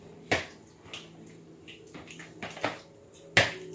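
A spoon clinking against a mixing bowl as chicken is stirred into yogurt: about six sharp, irregular clicks, the loudest near the end.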